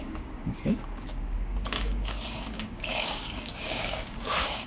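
Plastic clicks and clatter of a replacement laptop keyboard being pressed down into its chassis, its retaining clips snapping into place, with scattered clicks at first and a denser run of clattering in the second half.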